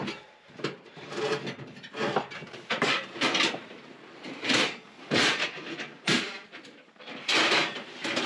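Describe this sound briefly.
Metal parts of a small portable tent wood stove being handled: an irregular run of clanks, knocks and scrapes as its pipes and wire grate are pulled out of the stove body and set down.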